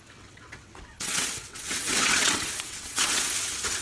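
Plastic shopping bag rustling and crinkling as items are rummaged through. It starts suddenly about a second in and keeps going.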